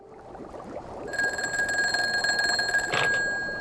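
A desk telephone's bell rings for about two seconds and stops with a click, as the receiver is picked up. Underneath is the steady bubbling of hot tub water.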